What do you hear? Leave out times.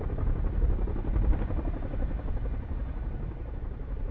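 RAF Boeing Chinook tandem-rotor helicopter hovering low, its rotors beating with a steady deep rumble.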